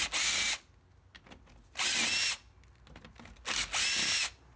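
Power ratchet whirring in three short bursts as it spins loosened bolts out of a Jaguar independent front suspension's lower ball joint, with a light click before the last burst.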